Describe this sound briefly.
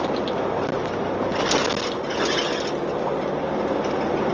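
City bus in motion, heard from inside: a steady engine hum and road noise.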